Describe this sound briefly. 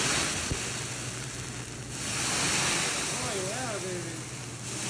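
Liquid squirted from a squeeze bottle onto a hot hibachi griddle, hissing loudly as it flares into flame.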